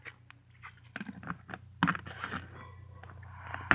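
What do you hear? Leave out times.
Cheese balls being eaten, with crunching mixed with the handling of a plastic cheese-ball jar: scattered clicks and knocks and a few short rustling bursts.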